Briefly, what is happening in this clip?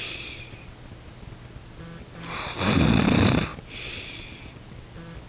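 A man snoring in his sleep with his mouth open.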